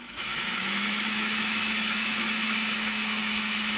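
Handheld power drill spinning up about half a second in and then running at a steady speed as its twist bit bores straight through EVA foam.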